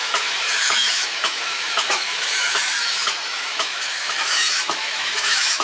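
Light hammer knocks on a red-hot steel blade on a post anvil, about two a second and uneven, over a steady hiss.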